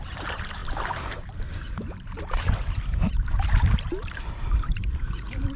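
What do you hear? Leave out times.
Seawater splashing and sloshing in irregular bursts as a hooked fish thrashes at the surface and is played on a bent spinning rod.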